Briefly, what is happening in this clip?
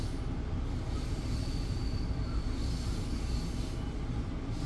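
Steady low rumble of a Bombardier MultiLevel commuter coach running along the track, heard from inside the car, with a faint high whine that comes and goes.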